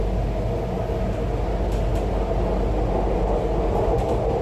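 MTR Island Line Q-Train (CRRC Changchun-built metro train) running in the tunnel, heard from inside the carriage: a steady, loud running rumble of wheels and train body, with a constant hum and a few faint ticks.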